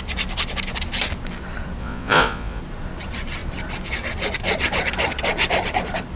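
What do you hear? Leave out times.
Hands rubbing and pressing cardstock pieces flat to glue them down, with the paper rustling and scraping.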